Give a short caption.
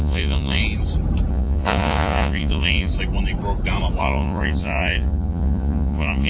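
Steady low rumble of a car's road and engine noise heard from inside the cabin while driving, under a man's talking.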